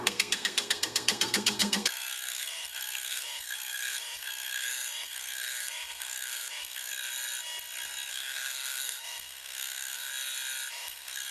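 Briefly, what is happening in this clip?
A bowl gouge cutting the outside of a spinning live oak bowl blank on a wood lathe, over the lathe's steady hum.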